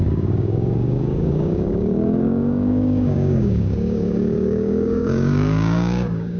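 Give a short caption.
Motorcycle engine running under way.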